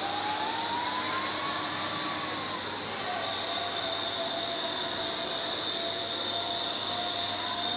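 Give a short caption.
Paddle-ship engine and paddle wheel turning over steadily, driven by a roller chain from a gearbox: a steady mechanical running noise with a constant hum.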